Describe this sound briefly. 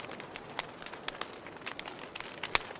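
Paper pages burning, crackling with many small sharp pops over a soft hiss.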